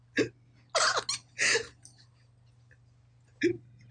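A man laughing helplessly in short, breathless bursts with pauses between them. The loudest bursts cluster around one to two seconds in, and there is one more near the end.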